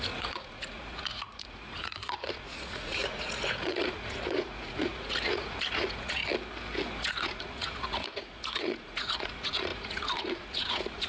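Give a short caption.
A person biting and chewing white ice, picked up close to the microphone: rapid, irregular crisp crunches that keep going, with a couple of brief lulls.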